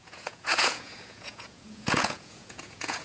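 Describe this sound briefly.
A few short knocks and rustles from plastic modelling-clay tools being handled on a paper sheet: a plastic rolling pin set down and a plastic mould moved about.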